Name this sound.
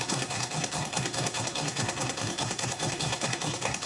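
steam engine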